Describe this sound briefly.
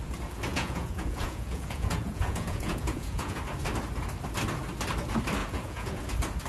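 A brush dabbing and scraping bead sealer around the bead of a tire on its wheel rim, making a run of soft, irregular clicks and scrapes over a low background rumble.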